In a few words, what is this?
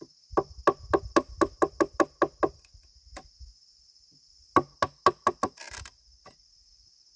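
bamboo chopping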